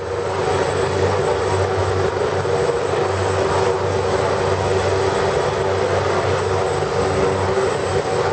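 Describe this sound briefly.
AugustaWestland AW139 helicopter running on the ground, its twin Pratt & Whitney PT6C turboshaft engines turning the main and tail rotors at a steady speed before liftoff. A constant turbine whine sits over the rotor noise.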